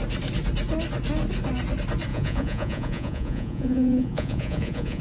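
Small plastic doll parts rubbing and scratching against each other in the hands as a mini doll is pushed together, a continuous fine scratchy rustle.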